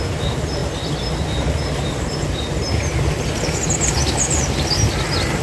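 Small birds calling in bare trees: one repeats a short high note at an even pace, with a burst of quick higher chirps about two and a half seconds in, over a steady low rumble.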